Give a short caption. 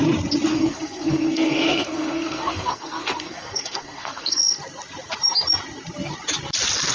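Breaded chicken drumsticks deep-frying in a pan of oil, sizzling and bubbling with scattered pops.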